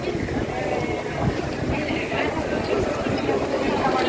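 Indistinct chatter of passers-by, no words made out, over a steady low rumble.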